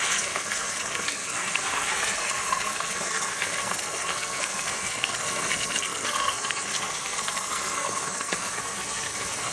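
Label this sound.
sizzling meat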